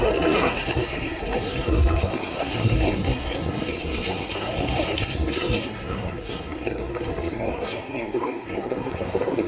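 Diesel fuel pouring from a plastic five-gallon jug into a Ford 1210 compact tractor's fuel tank: a steady flow of liquid, loudest in the first couple of seconds and then settling lower.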